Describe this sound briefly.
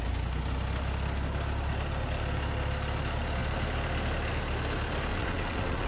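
Diesel engine of a truck loaded with acacia logs running steadily as it crawls along a dirt forest track.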